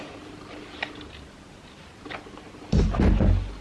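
Handling noise from a pair of trainers being turned over in the hands: faint ticks and rustles, then three or four heavy thumps close together about three seconds in.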